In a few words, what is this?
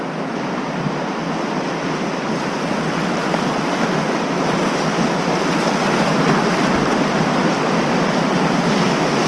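river rapid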